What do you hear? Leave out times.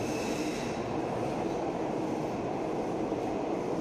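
A Cologne KVB Stadtbahn light-rail train passing through an underground station: a loud, steady rumble of wheels and traction motors.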